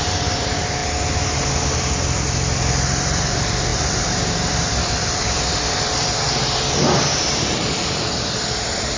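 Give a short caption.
STARQ ST W4 PRO electric pressure washer's jet spraying steadily onto a car's body and glass, with a faint steady whine underneath from the running machine.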